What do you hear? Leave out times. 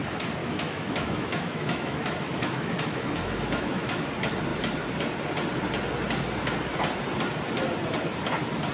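CHM-1400 four-reel paper sheeter running steadily, sheeting 65 gsm offset paper: a continuous mechanical noise with a fast, regular clicking through it.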